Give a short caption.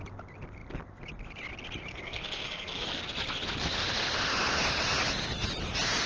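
Wind buffeting a handheld camera's microphone on a moving bike.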